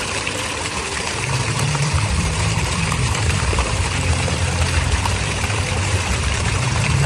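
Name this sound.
fountain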